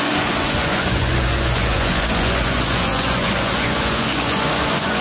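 Heavy rain pouring down steadily, with a few sharp ticks. A low rumble comes in about a second in and fades later.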